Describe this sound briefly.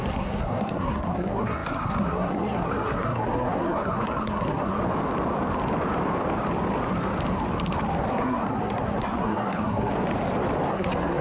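Specialized Rockhopper Comp hardtail mountain bike descending a rough dirt trail: a steady loud rush of tyre noise and wind over the microphone, with occasional sharp clicks and rattles from the bike over stones.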